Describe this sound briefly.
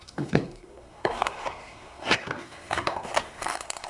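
Scissors snipping and thin plastic ties being pulled out of a cardboard toy box, with the box and its insert rustling and crinkling and many sharp clicks throughout.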